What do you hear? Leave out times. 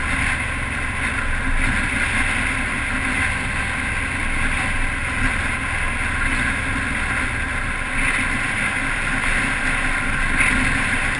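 Motorcycle engine running steadily under wind rushing over the camera microphone as the bike rides along, slowly getting louder.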